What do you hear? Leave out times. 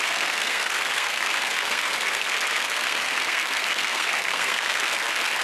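A closing piano chord rings briefly.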